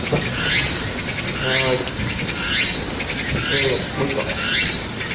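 Cicadas singing: a steady high buzz with a sweeping phrase repeated about once a second.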